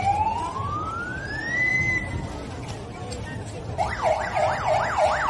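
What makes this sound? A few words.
siren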